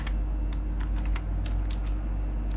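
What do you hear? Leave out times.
Typing on a computer keyboard: irregular key clicks in short runs with pauses between them, over a steady low hum.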